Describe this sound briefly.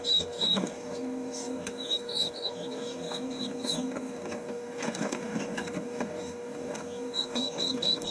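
Quail chicks peeping.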